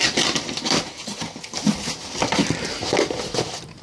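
A cardboard shipping box being handled and opened by hand: irregular scratchy rustling with light taps, louder scrapes about a second in and again about three seconds in, dying down near the end.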